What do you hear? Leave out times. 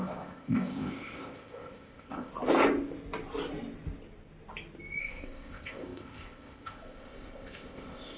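Close-up chewing and lip-smacking on a mouthful of mutton curry and fried rice, with wet squelches of fingers mixing curry-soaked rice.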